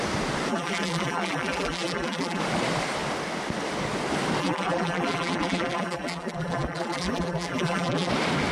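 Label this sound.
ocean waves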